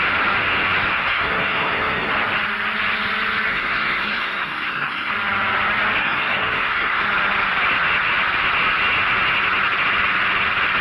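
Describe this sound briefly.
DJI F550 hexacopter's six electric motors and propellers whirring steadily in flight, heard from a camera mounted on the drone.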